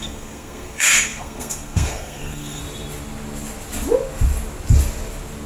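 A single sharp plastic snap about half a second in, from a sports water bottle being closed, followed by a few soft low thumps of someone shifting and getting up on an exercise mat on a wooden floor.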